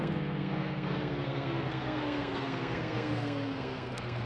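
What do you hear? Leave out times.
Pilatus PC-9/A single-engine turboprop trainers flying a formation display pass overhead, their propeller drone falling steadily in pitch as they go by.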